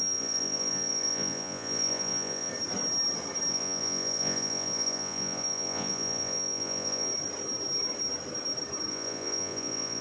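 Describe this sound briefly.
Metal lathe turning a steel shaft under a cut, with a steady high-pitched squeal held over the machine's running noise and scattered small clicks.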